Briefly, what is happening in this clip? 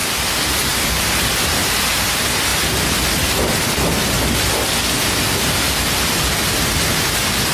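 Steady heavy rain with thunder rumbling.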